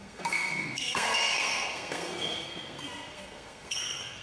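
Badminton rally: rackets striking a shuttlecock several times, with sneakers squeaking on the court.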